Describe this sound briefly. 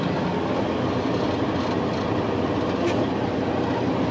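Steady engine hum and road noise heard from inside a vehicle's cabin as it drives slowly along a street.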